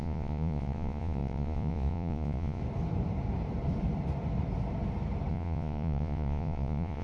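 Steady low rumble of a moving passenger train, heard from inside the carriage as it runs along the track.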